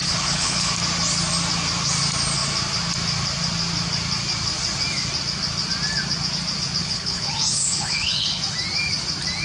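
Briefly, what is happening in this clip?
Outdoor ambience dominated by insects trilling steadily in a fast, even pulse over a low hum.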